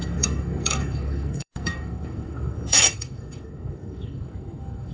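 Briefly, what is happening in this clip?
Metal fork and spoon clinking against a ceramic plate: a few separate clinks, some with a short ring.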